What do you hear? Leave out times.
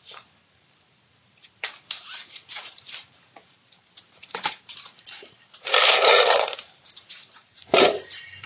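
Wire fox terrier crunching dry kibble from a stainless steel bowl, with scattered small crunches.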